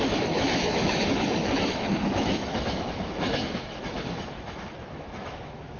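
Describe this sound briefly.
Passenger express coaches passing close at speed, wheels clattering over the rail joints in a dense, rapid rhythm.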